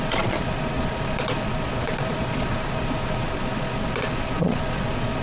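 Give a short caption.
Typing on a computer keyboard.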